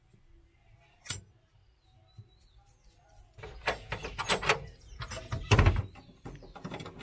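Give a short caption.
Hand wrenches working the nuts and bolts of a VW Beetle's pedal cluster, in quick runs of metallic clicks and clinks as the fasteners are loosened.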